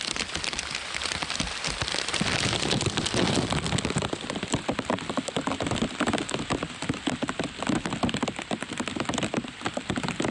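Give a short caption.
Rain falling on lotus leaves.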